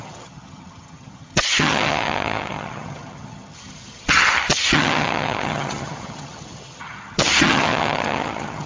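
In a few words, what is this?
rifle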